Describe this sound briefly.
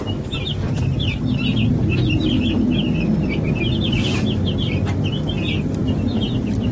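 A flock of young broiler chicks, about ten days old, peeping continuously: many short, high chirps overlapping without pause. Underneath is a low rumble, with a few sharp clicks.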